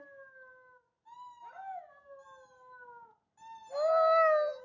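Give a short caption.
A dog howling in about four long, loud bouts, each sliding down in pitch. Between them come fainter, higher howls from his old howling video playing on a laptop.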